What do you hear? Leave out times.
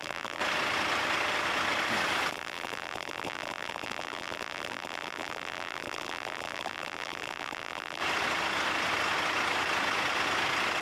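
Heavy truck diesel engines running steadily as a convoy crawls slowly past, the nearest a Scania R-series tractor unit.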